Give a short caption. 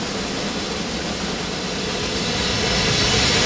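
Ambient sound-art composition.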